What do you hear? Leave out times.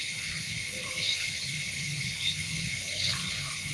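Small birds frying in a small pan on a portable gas stove: a steady sizzling hiss.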